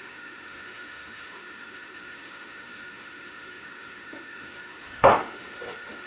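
Two sharp knocks on the table just over a second apart, while lavash dough is worked on a floured table and rolled out with a wooden rolling pin.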